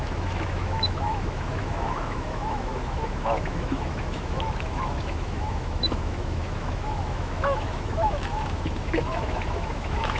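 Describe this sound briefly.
A distant flock of waterfowl calling, many short overlapping calls scattered throughout, over a low steady rumble.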